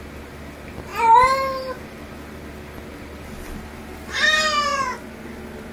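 Domestic cat meowing twice, two drawn-out meows about three seconds apart, each rising then falling in pitch.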